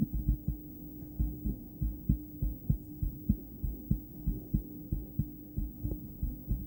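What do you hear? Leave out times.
A woman's heartbeat heard through a stethoscope: a regular run of low lub-dub thumps over a faint steady hum.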